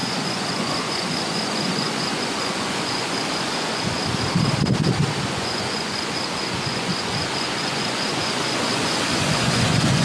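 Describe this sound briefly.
Crickets trilling steadily in a high, pulsing night chorus. Low rumbles of distant thunder come through.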